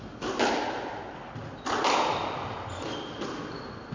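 Squash rally: two sharp, echoing smacks of the ball being struck and hitting the walls, about a second and a half apart, with a few brief high squeaks of shoes on the wooden court floor.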